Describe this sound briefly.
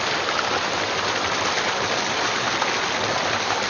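Steady rush of running water in concrete trout-farm raceways, where the water is kept moving to aerate the fish.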